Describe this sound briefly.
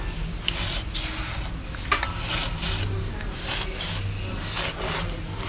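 Chef's knife scoring the skin and flesh of a wallago attu catfish on a wooden cutting board.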